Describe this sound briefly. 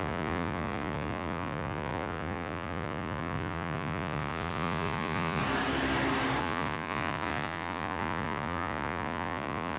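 Street traffic noise.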